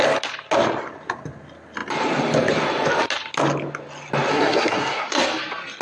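Skateboard wheels rolling on a concrete garage floor, broken by several sharp clacks of the tail popping and the board landing during flat-ground tricks.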